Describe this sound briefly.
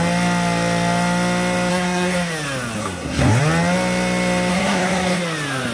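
Shindaiwa two-stroke brush cutter engine being revved.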